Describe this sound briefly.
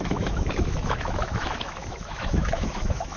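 Small fibreglass fishing boat under way on open water, its engine and the water noise mixed with heavy wind buffeting the microphone.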